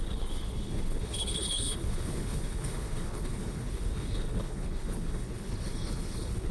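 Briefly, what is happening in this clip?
Steady low rumble of a car in traffic heard from inside its cabin.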